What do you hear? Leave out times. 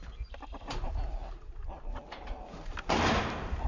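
A flock of hens clucking in and around a pen.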